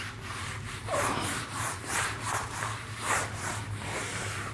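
Whiteboard eraser rubbing marker ink off a whiteboard in quick back-and-forth strokes, a dry swishing about twice a second, over a steady low electrical hum.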